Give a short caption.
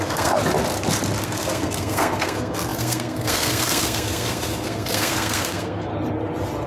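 Clear plastic bag crinkling and rustling in irregular bursts as it is pulled off a desktop barcode printer, over a faint steady low hum.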